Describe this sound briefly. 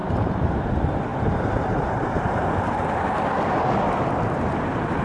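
Wind rushing over the microphone of an action camera on a moving bicycle, mixed with road traffic going by.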